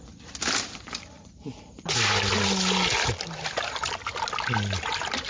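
Water sloshing and splashing in a metal cooking pot as hands wash and rub pieces of scaled fish, starting suddenly about two seconds in.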